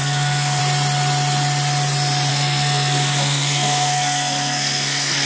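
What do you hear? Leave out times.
Canister vacuum cleaner running steadily: a low hum and a thin steady tone over the rush of air.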